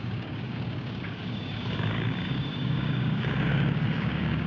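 Diesel engine of a Caterpillar pipeline machine running steadily, growing louder about two seconds in, with a faint steady high whine.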